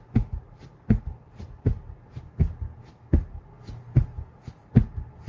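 A steady beat of soft thumps, a strong one about every three-quarters of a second with lighter ones between, over a low steady hum.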